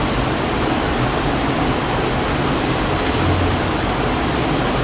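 Steady, even hiss of room and recording noise, with no speech.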